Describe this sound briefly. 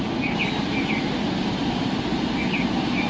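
Steady, distant running of a taxiing jet airliner's engines, mixed with the murmur of onlookers' voices and a few short high chirps.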